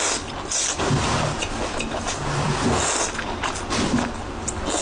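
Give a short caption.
Close-miked chewing of boiled tripe.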